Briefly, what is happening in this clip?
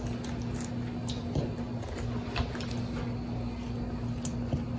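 Gloved hand placing chunks of chile-marinated raw meat into a metal pot: soft wet squishing, with a few light taps against the pot. A faint steady hum lies underneath.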